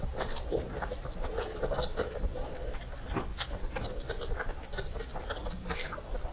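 A person chewing a bite of chocolate close to the microphone, with scattered small irregular crunchy clicks.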